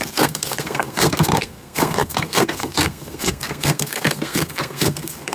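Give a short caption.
Hands squeezing, tearing and pressing slime, making dense crackling, popping clicks and soft tearing sounds.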